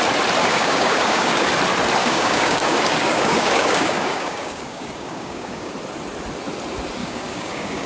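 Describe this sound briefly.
Shallow stream running over rocks, a steady rush of water.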